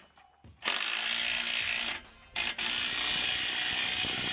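Cordless driver tightening the bolt of an exhaust pipe band clamp, running in two bursts of a second or two each with a short pause between.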